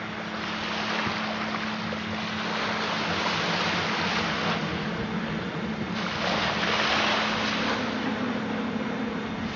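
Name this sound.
rushing noise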